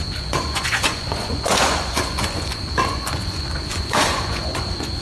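Badminton rally: rackets striking the shuttlecock in sharp cracks, the two loudest about two and a half seconds apart, with lighter hits and footfalls between. A steady high whine runs underneath.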